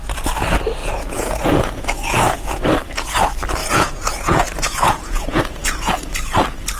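Crunching and chewing of a chunk of crushed ice soaked in purple juice: a rapid, irregular run of crisp crackling crunches as pieces are bitten off and chewed.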